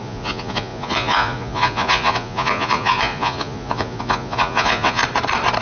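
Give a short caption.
A knife blade scraping shavings off a laminate flooring sample.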